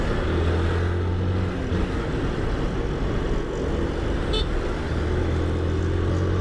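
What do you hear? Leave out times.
Honda CG 160 Titan's single-cylinder four-stroke engine pulling away from a stop and accelerating through the gears.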